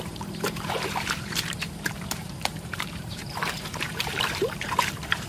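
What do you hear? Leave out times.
Hands scooping and squelching through wet mud and muddy water in a shallow dug pit, with irregular short splashes and slaps.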